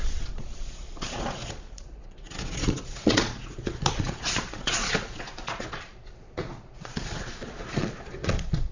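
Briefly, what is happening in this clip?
A cardboard case being torn open and the small cardboard boxes inside pulled out and stacked by hand: irregular tearing and rustling of cardboard and wrapping, with sharp knocks now and then as boxes are set down.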